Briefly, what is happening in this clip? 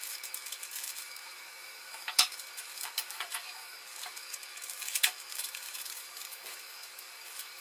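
Handling noise from small plastic and metal spinning-top parts and their plastic bag: soft rustling and light clicks.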